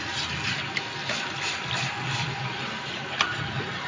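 Water spraying steadily from a salon basin's handheld shower head onto hair and scalp during a rinse.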